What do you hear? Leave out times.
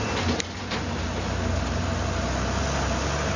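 Vehicle engine running with a steady low drone and road noise on a rough dirt mountain track.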